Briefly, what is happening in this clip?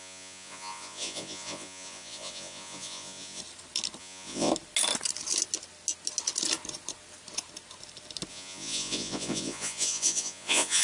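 LED floodlight being reassembled by hand: irregular clicks, knocks and rattles of its front frame and housing parts being handled and fitted, with a quieter stretch early on.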